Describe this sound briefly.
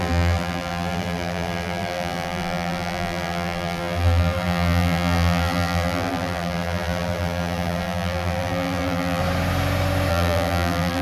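Liebherr 946 crawler excavator's diesel engine running, its note stepping up and down several times as the machine works and slews.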